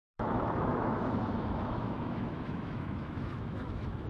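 Wind buffeting the camera microphone: a steady rushing noise with an uneven low rumble, loudest in the first two seconds and then easing off slightly.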